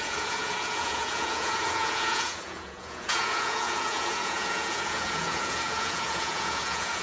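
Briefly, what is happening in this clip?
DIY CNC router spindle milling a styrofoam block: a steady high whine over a rough cutting hiss.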